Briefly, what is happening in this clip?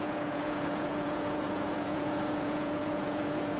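Electric-motor machinery of a sludge pellet production line running steadily, including an inclined belt conveyor's motor and gearbox: a constant hum and whine over a mechanical noise.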